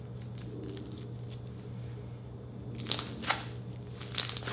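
Hands squeezing and kneading glitter slime packed with small plastic beads: wet crackling and popping as air pockets burst and the beads crunch together, with faint clicks at first and two louder bursts of crackles in the second half.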